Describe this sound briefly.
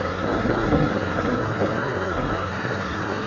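Motorcycle engine running steadily while riding along a dirt track, heard from the bike itself, with a steady rushing noise over it.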